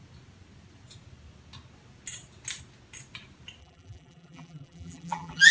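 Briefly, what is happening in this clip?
African grey parrot making scattered sharp clicks.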